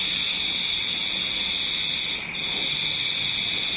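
A steady high-pitched tone that breaks off briefly about two and a half seconds in, with a faint rapid pulsing above it.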